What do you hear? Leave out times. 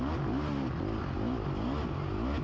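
Dirt bike engine being ridden hard, revving up and down constantly as the throttle is worked.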